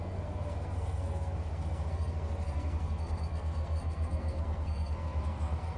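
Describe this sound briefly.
Heavy diesel construction machinery running steadily, a deep low rumble throughout with faint scattered clicks above it.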